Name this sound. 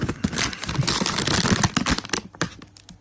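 chocolate wrapper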